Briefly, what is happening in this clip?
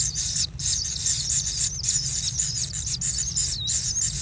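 A nestful of kingfisher chicks keeps up a dense, continuous high-pitched chorus of begging calls.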